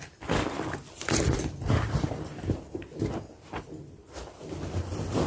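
Bedding and a woven floor mat being handled and spread on the floor: irregular rustling and scraping, with one sharp knock about one and a half seconds in.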